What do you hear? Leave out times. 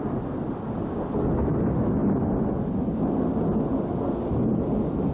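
Thunder rumbling.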